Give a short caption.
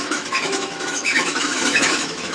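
Hand-cranked stovetop popcorn popper being turned on the burner.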